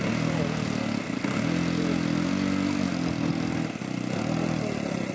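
Engine of a large radio-control model biplane running on the ground, its pitch rising about one and a half seconds in as the throttle opens, easing back with a brief dip near four seconds, then picking up again.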